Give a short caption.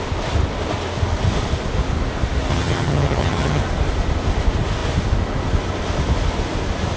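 Wind buffeting the microphone and water rushing along the hull of a 335 Everglades center-console boat running at speed, a loud, steady rushing heavy in the low end. The boat is speeding up to about 18 miles an hour.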